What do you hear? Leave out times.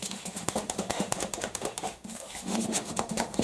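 A utensil beating thick cornmeal corn-dog batter in a plastic mixing bowl: quick, rapid clicking and scraping strokes against the bowl.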